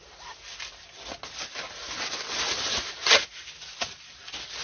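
Rustling and light clicking of gloved hands handling a brush in a plastic tub, swelling to one short, louder scrape about three seconds in.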